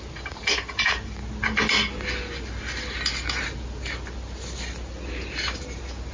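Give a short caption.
Steel spanner clinking against bolts and a steel frame as the bolts are worked and tightened: scattered sharp metallic clicks and clinks with quiet gaps between them.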